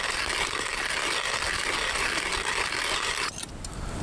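Manual hand-crank coffee grinder on a clip-top glass jar grinding roasted coffee beans: a steady gritty crunching that stops suddenly about three seconds in. A single sharp click follows near the end.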